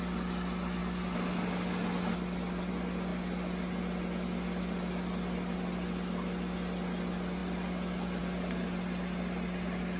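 Steady electrical hum with an even hiss, the running noise of aquarium equipment such as filters and air pumps.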